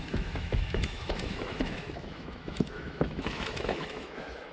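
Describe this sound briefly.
Santa Cruz Hightower CC mountain bike ridden down a rooty dirt trail: tyres rolling over dirt and roots, the bike rattling, with many sharp knocks from bumps and wind on the microphone.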